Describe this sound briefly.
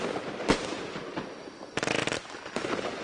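Burn it 'Quantum' consumer firework cake firing.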